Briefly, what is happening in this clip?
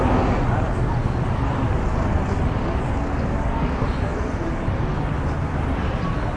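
Steady street-traffic noise: motorbikes and cars going past on a busy road, with indistinct voices of passers-by.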